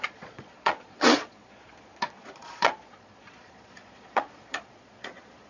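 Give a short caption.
Irregular small clicks and a few short scrapes of parts being handled inside an open Icom IC-R7100 receiver.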